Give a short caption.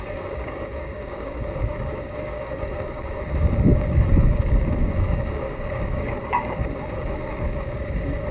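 Handling noises and sparse plastic clicks from the Opel Corsa's injector wiring harness connectors being worked by hand, over a steady low rumble.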